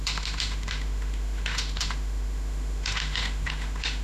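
Typing on a computer keyboard: several short runs of quick keystroke clicks with pauses between them, over a faint steady low hum.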